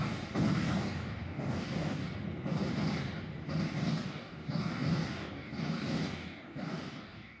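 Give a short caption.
Metra commuter train of bilevel passenger cars passing close by at speed. A low rumble builds.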